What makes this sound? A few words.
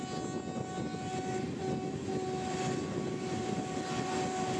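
train horn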